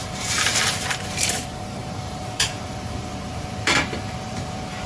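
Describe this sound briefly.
Small dried sardines (gomame) tipped from a metal tray into a frying pan of hot sauce.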